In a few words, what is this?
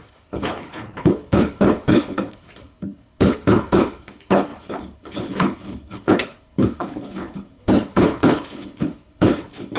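hammer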